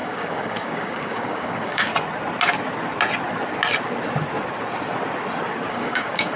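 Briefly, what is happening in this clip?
Knife peeling a raw potato by hand.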